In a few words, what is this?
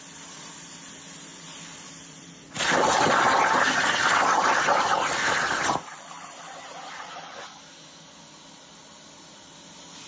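plasma cutter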